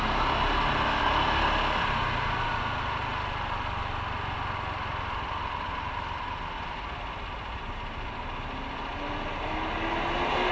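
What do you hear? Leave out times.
Motorcycle engine running with road and wind noise while riding.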